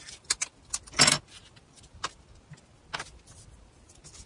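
Light handling sounds of a paper pattern piece being positioned on fabric: a short rustle of the paper about a second in, with a few faint clicks and taps of fingers and a pen on the table.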